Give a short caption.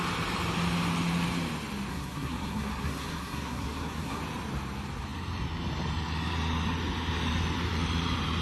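Kubota tractor's diesel engine running steadily under load as it drives a rotary tiller through flooded paddy mud.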